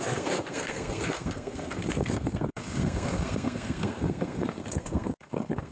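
Wind buffeting the microphone aboard a sailing yacht under way, a gusty rushing noise that cuts out suddenly twice.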